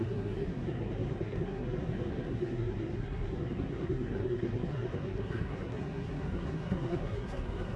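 Steady machinery hum and rumble with one constant drone pitch, unchanging throughout.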